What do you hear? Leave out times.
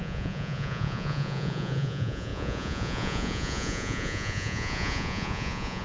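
Pickup truck towing an enclosed cargo trailer driving slowly through snow: the engine runs with a steady low hum under the noise of tyres on snow.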